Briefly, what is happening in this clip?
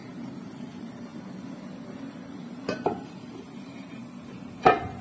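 Metal pot lid and plate clattering on a steaming saucepan as the cover is handled and lifted off the steamed pitha.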